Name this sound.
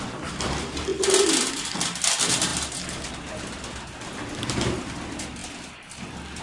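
pigeon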